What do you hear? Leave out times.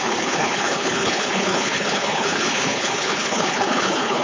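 Handheld gas blowtorch burning with a steady, even hiss, its flame heating a small steel part to heat-blue it.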